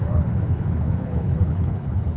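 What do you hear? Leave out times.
Steady low rumble of a car's engine and tyres on the road, heard from inside the cabin while driving in traffic.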